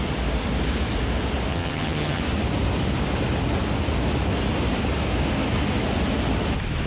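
Wind buffeting an outdoor microphone: a steady rushing noise with a heavy low rumble, which changes and thins near the end.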